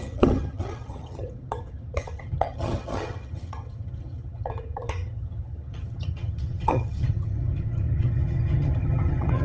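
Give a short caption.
A wooden spoon knocking and scraping against a plastic food tub and a stainless-steel bowl, in a string of sharp clicks.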